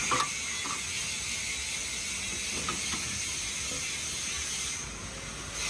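A few light metallic clicks and knocks as intercooler and front-end parts of a tractor are handled and fitted, the sharpest about half a second in, over a steady hiss that dips briefly near the end.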